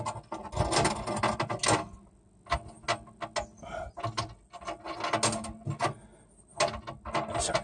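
Irregular small metal clicks and clinks of nuts and an aluminum strap bracket being handled at a battery terminal.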